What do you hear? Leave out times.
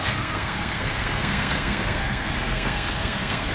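Electric motor running steadily and belt-driving a large wire-spoked winding reel, a constant mechanical hum with a faint steady whine and scattered light ticks.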